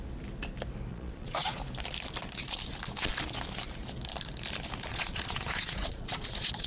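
Foil wrapper of a Platinum football card pack crinkling and tearing as it is ripped open by hand, with dense irregular crackles starting after a quiet second and a half.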